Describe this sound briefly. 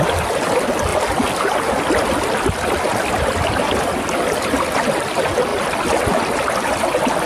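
Shallow river water running close by over stones and between shelves of ice, a steady rushing and gurgling.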